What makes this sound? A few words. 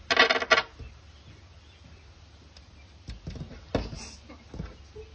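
dog licking glass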